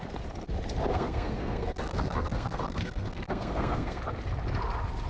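Mountain bike riding over a dirt and gravel trail: wind rushing over the microphone and the tyres rolling on the ground, with sharp clicks and rattles from the bike. It gets louder about half a second in.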